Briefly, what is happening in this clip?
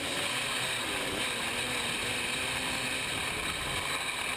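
The 500cc engine of a winged micro sprint car at racing speed, heard loud on the on-board camera, its pitch rising and falling again and again as the throttle opens and closes.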